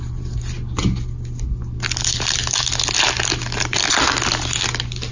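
Trading-card pack foil and cards being handled: a dense crinkling, tearing rustle that starts about two seconds in and lasts nearly three seconds, after a few faint ticks.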